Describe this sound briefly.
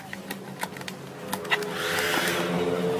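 Handheld electric heat gun blowing.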